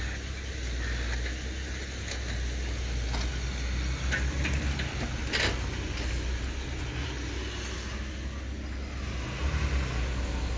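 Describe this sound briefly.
Diesel engines of heavy earthmoving machinery running steadily, with a few sharp knocks.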